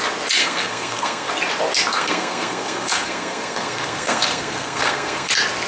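Close-up chewing of crunchy, chewy pickled chicken feet, with about half a dozen sharp crunches spaced irregularly a second or so apart.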